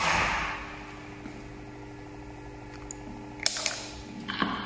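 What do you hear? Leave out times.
A baitcasting reel spool being handled and fitted to a bearing test rig.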